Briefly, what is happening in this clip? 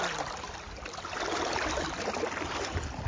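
Creek water rushing through a shallow riffle and sloshing, with small scattered splashes.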